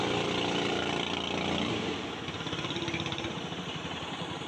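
Racing boat's Ryu 18 hp petrol engine running flat out with a loud, steady drone. About two seconds in it drops in level and breaks into a fast, rough putter.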